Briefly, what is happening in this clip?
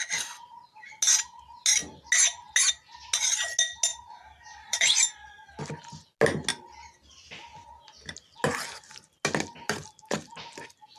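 Stainless steel spoon and jar clinking and scraping against a steel bowl in short, irregular knocks, as mashed brinjal (eggplant) bharta is scraped out and stirred.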